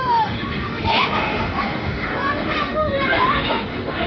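Crowd of adults and children chattering, many voices overlapping at once with high children's voices among them.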